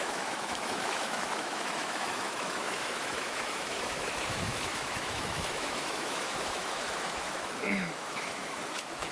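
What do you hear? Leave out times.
Shallow river rushing over rock rapids, a steady hiss of moving water.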